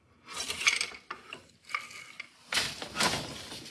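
Wooden floor loom being worked. The shuttle passes through the shed with a clatter about half a second in, and the beater swings forward to pack the weft with a louder clatter about three seconds in. The loom's wooden frame and wire heddles rattle with each.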